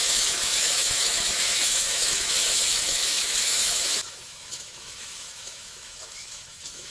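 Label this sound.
frying food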